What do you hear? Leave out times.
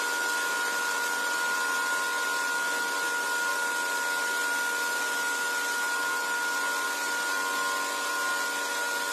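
Wet vacuum motor running steadily with an even, high whine.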